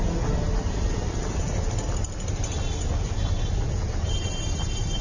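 Street traffic noise: a steady low rumble of engines from auto-rickshaws and motorbikes, with a high steady tone, such as a vehicle horn, over it for about the last second.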